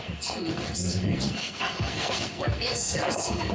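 Two German Shorthaired Pointers play-wrestling and vocalizing at each other in a string of short, low grumbles.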